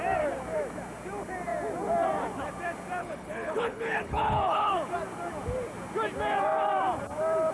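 Several voices shouting and calling out over one another from the sideline, loudest about six and a half seconds in, with a brief low thump about halfway through.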